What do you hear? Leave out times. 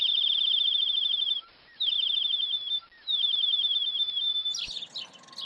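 Birds calling: a high, even trill repeated several times.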